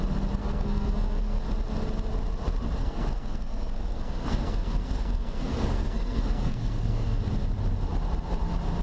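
Car engine running at a fairly steady pitch under way, mixed with a constant rumble of tyre and wind noise, heard from inside the cabin.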